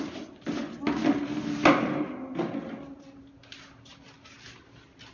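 A white plastic chair knocking and scraping on the floor as it is carried in and set down, a series of knocks with the loudest about one and a half seconds in.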